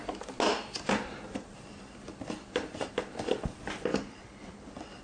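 A cross-head screwdriver turning the spring-loaded mounting screws of an AMD stock CPU cooler. It makes irregular small clicks and knocks as the tip seats and the screws turn, with the loudest click about half a second in.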